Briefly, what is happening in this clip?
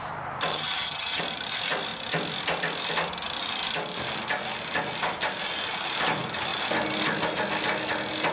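Manual chain hoist on a steel gantry crane being worked: its chain rattles and the mechanism clicks rapidly.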